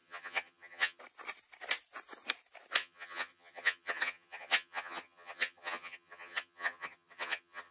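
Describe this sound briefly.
Fingers tapping on the lid of a white ceramic salt dish.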